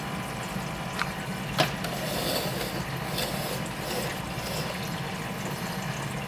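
Aquarium water circulating and trickling over a steady pump hum, with a few sharp clicks, the loudest about one and a half seconds in.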